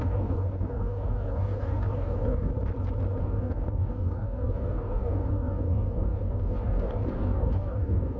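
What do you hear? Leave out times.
Steady wind rumble on the microphone of a road bike ridden at racing speed, with a constant hum above it and no change for the whole stretch.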